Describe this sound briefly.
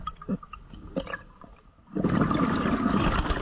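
Scuba diver breathing underwater through a regulator: short hissing inhalations alternating with long, loud bursts of exhaled bubbles, about two breath cycles.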